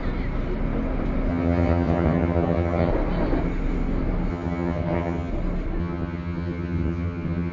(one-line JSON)
{"title": "Taipei, Taiwan - in the MRT train", "date": "2012-10-05 22:04:00", "latitude": "25.06", "longitude": "121.52", "altitude": "11", "timezone": "Asia/Taipei"}